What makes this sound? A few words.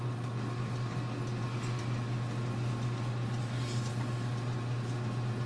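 lathe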